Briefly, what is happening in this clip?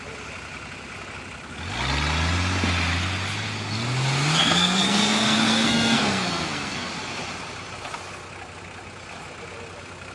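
Nissan Patrol off-roader's engine revved hard under load as it climbs a steep snowy bank.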